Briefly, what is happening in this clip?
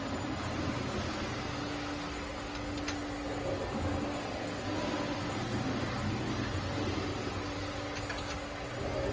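Commercial wall-hung Kohler Kingston toilets flushing on their flush valves: a loud, steady rush of water with a low whine from the valve.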